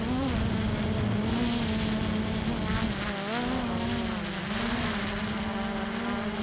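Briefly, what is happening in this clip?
Multirotor drone's motors and propellers buzzing in flight: a steady hum whose pitch wavers and glides up and down as the drone manoeuvres, over a low wind rumble.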